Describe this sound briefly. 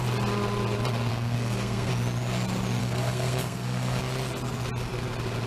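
In-car sound of a race car's engine under full throttle.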